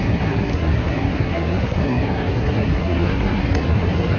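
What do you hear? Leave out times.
Steady wind rumble on the microphone outdoors, heavy in the low end, with a few faint clicks.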